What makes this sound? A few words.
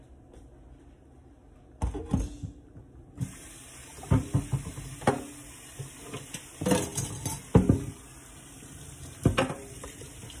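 kitchen sink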